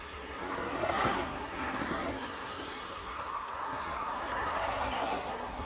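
Cars passing on the road beside the sidewalk, their tyre noise swelling about a second in and again near the end, over wind rumble on the microphone.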